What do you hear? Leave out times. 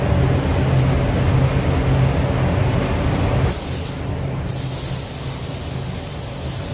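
Paint booth ventilation running with a steady hum.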